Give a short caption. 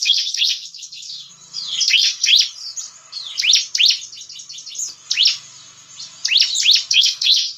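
Bar-winged prinia (ciblek) calling.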